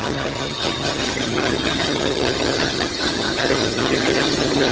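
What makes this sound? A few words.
steam locomotive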